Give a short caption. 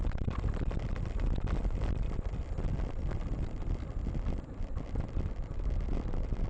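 Steady wind rumble buffeting the microphone of a bicycle-mounted camera, mixed with tyre and road noise as the mountain bike rolls along a paved road.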